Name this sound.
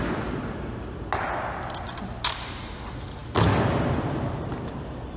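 rifle drill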